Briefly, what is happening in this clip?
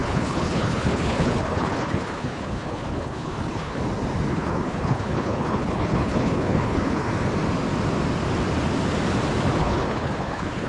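Ocean surf breaking and washing over a rocky shoreline, the rush of water swelling and easing as waves come in and drain back.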